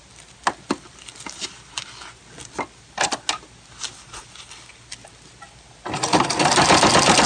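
Sewing machine stitching at a fast, even pace through vinyl, paper and fabric binding, starting about six seconds in after a quiet stretch with a few faint clicks.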